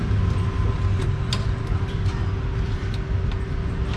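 Street traffic: a steady low rumble of engines, with a faint steady hum over it and a few light clicks, the loudest just before the end.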